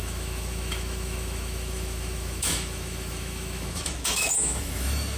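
New Holland L175 skid loader's diesel engine running steadily. A sharp metal clunk comes about two and a half seconds in and a rattle of clunks a little after four seconds in, as the quick-attach latch is shifted from the cab.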